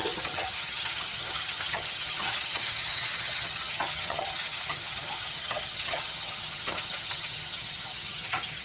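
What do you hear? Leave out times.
Freshly added chopped onions sizzling in hot oil in a nonstick pan, stirred and scraped with a slotted spatula that gives scattered light clicks against the pan.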